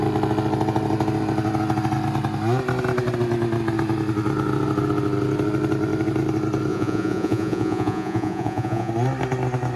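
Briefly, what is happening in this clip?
Ski-Doo 600 RS race snowmobile's two-stroke engine, just started and idling, with a few sharp throttle blips that each rise and fall quickly in pitch.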